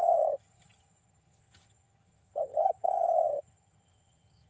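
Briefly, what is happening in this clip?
Spotted dove cooing in repeated phrases. The first is three notes.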